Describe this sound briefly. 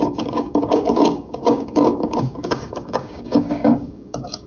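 A small hand screwdriver driving the Torx screws that fasten micarta handle scales onto a fixed-blade knife: a continuous run of quick, light metal clicks and scrapes as the bit turns in the screw heads.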